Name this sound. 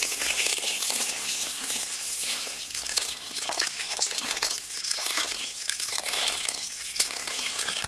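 pouring water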